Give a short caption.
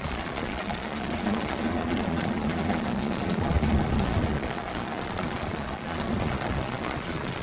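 Steady hiss of a pole-and-line boat's water sprayers showering the sea surface at the stern, sounding like heavy rain, over the hum of the boat's engine. A few dull thumps break through now and then.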